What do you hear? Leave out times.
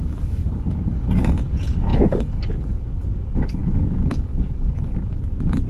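Car engine and road noise heard inside the cabin as a steady low rumble.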